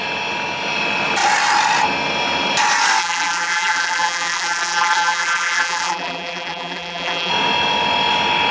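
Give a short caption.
Electric motor spinning a grinding disc against pink rock salt, running steadily with a whine.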